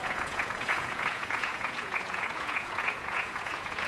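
Crowd applauding, many hands clapping steadily.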